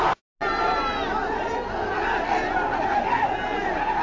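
Large crowd shouting and chattering all at once, many voices overlapping. There is a brief cut to silence about half a second in.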